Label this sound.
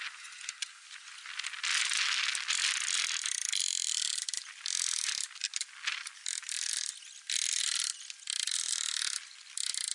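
snow crunching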